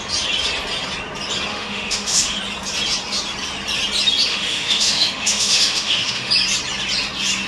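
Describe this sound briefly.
Peach-faced lovebirds chattering, a constant stream of high, scratchy squawks and chirps.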